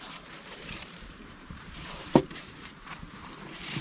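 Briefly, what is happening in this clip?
Scattered sharp wooden knocks and taps of a thin wooden rolling pin working flatbread dough on a wooden board.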